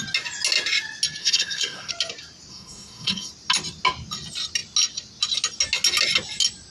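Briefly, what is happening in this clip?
Metal hand tools clicking and clinking on the diesel engine's injector area, in several bursts of quick metallic clicks with single clicks between.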